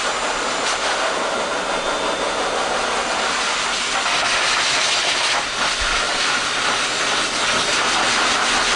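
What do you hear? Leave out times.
Pet grooming dryer blowing a steady rush of air through its hose nozzle onto a wet cat's coat.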